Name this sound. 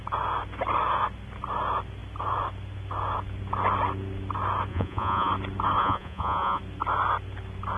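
barn owl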